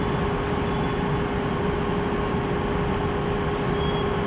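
Steady railway-platform ambience: an even rush of noise with a constant mid-pitched hum running under it, and no passing train or other distinct event.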